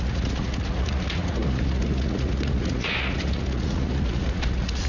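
A house fire crackling, with a steady low rumble underneath and scattered small pops; one sharper, louder crack about two and a half seconds in.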